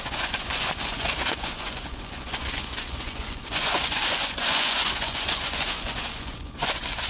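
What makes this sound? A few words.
plastic packaging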